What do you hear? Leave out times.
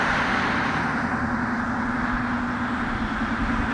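Road traffic passing.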